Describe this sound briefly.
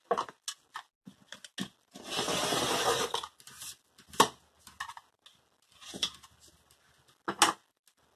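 Rotary cutter drawn along an acrylic quilting ruler, slicing through cotton fabric on a cutting mat.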